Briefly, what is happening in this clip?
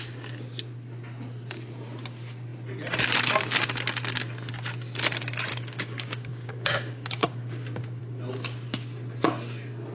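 Handling of food packaging on a stone kitchen countertop: crinkling and rustling of aluminium foil and plastic bags, with light knocks and clicks as containers are picked up and set down.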